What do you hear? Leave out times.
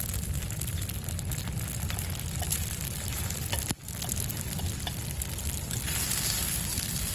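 Bread and patties frying on an iron skillet over a wood fire: a steady sizzling hiss with a low rumble underneath, broken by two very brief dropouts.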